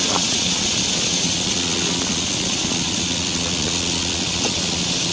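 A steady, high-pitched insect chorus of crickets, with the low rustle of footsteps on dirt and gravel underneath.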